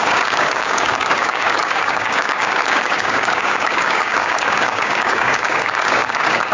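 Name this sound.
applause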